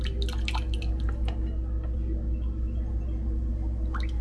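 Thick pasta sauce dripping and squishing out of a pouch into a glass bowl, with short clicks and splats in the first second or so. About four seconds in come a few more sharp clicks as chopsticks stir the sauce in the glass bowl. A steady low hum runs underneath.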